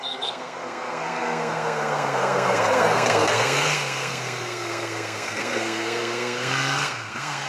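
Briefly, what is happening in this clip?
Off-road rally truck's engine revving as it works through deep mud, the pitch rising and falling with the throttle.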